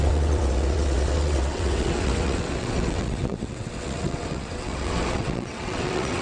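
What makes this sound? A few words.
truck engine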